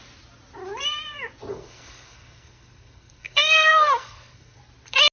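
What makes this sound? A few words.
cat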